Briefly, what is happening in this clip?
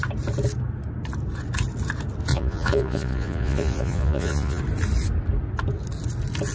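Wire brush scrubbing the inside of a throttle body bore: a continuous scratchy scraping with many irregular sharp ticks as the bristles work over the metal. The bore is being dry-brushed to loosen dirt and carbon before it is sprayed with throttle body cleaner.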